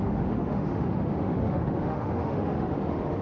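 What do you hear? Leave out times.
A car driving along a road, a steady rush of tyre and wind noise.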